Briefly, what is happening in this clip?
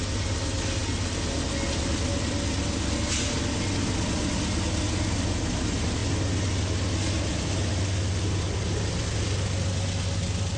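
BNSF freight train passing.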